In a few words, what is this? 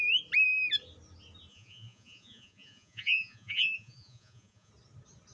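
magpie-robin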